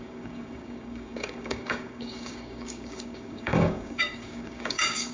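Drinking from a juice bottle with small swallowing and mouth clicks, then a sharp knock about four seconds in as the bottle is set down on the table, followed a second later by a short clatter.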